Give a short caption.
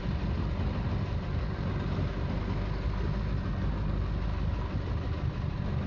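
Jet ski engine running at low speed, a steady low drone with no change in pitch.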